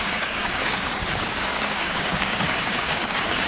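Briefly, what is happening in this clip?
Steady hiss of rain and flowing floodwater on a flooded road, with wind buffeting the microphone at times.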